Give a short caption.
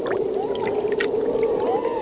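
Harp seal calls, like an underwater recording.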